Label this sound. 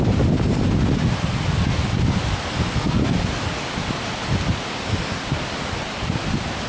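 wind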